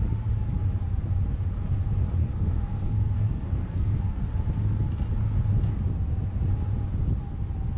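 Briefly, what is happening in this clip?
Wind rushing over a camera microphone on a hang glider in flight: heavy, low buffeting.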